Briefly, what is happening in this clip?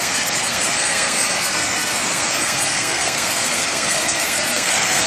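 Floodwater rushing at full force out of a dam's spillway gates: a loud, steady rush with no pitch or rhythm.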